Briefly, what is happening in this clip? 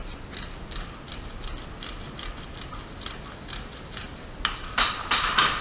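Airsoft magazine being reloaded by hand: a long run of small, quick clicks.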